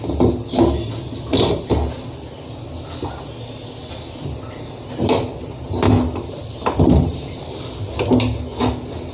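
Aluminium pressure cooker lid being fitted and twisted shut on its pot, giving a series of sharp metal clacks and scrapes a second or more apart as it seats and locks.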